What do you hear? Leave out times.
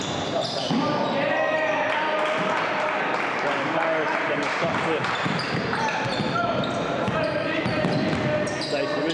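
Sounds of a basketball game on a hardwood court in a large echoing gym: the ball bouncing as it is dribbled, with indistinct voices of players and onlookers calling out throughout.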